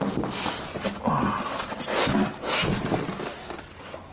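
Polystyrene foam packing tray being worked loose and lifted out of a cardboard box: a run of irregular scrapes and rustles with several sharper knocks, fading near the end.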